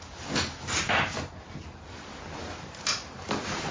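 A few short rustling, scraping handling noises: one about half a second in, a longer one about a second in, and two more after about three seconds.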